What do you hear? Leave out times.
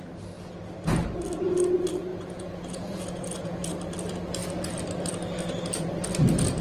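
Scattered metallic clicks and knocks of a compression-tester fitting and hand tools being handled on a diesel engine's aluminium cylinder head, over a faint steady hum.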